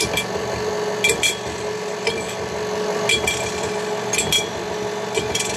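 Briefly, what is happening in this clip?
KitchenAid stand mixer running on low speed with a steady motor hum.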